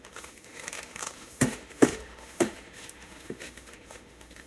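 Plastic packaging crinkling as it is handled, with three sharp clicks between about a half and two and a half seconds in.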